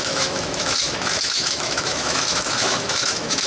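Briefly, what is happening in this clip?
Two Qiyi Tornado 3x3 speedcubes being turned fast in a race solve: a dense, irregular run of plastic clicks and clacks from the layer turns, with short pauses between bursts of moves.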